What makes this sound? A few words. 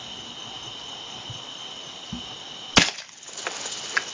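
gunshot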